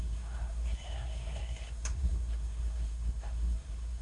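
Canon PowerShot G7X Mark II compact camera being operated in the hand: a faint steady whir for about a second, then a single sharp click, with a few lighter ticks.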